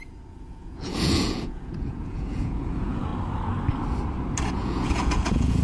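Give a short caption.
Harley-Davidson Iron's V-twin engine with Screamin' Eagle slip-on exhausts, clatter and scraping as the rider gets going.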